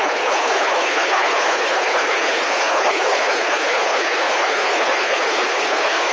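Muddy flash-flood water rushing in a torrent under a road bridge: a steady, unbroken rushing noise.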